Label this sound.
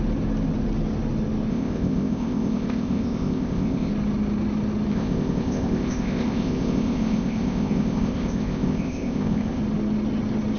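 bus engine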